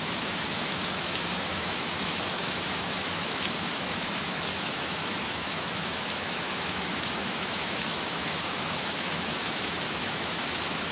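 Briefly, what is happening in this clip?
Steady rain falling, an even hiss with scattered faint drop ticks and no change in intensity.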